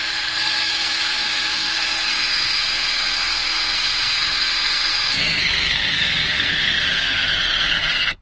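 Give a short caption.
Cordless drill boring a hole through the side of a van seat for an armrest bolt.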